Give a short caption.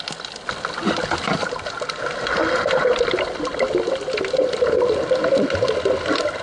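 Underwater water noise picked up by a snorkeler's camera.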